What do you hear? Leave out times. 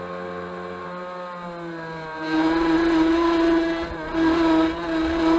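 Onboard sound of a small radio-controlled speedboat's motor running with a steady whine.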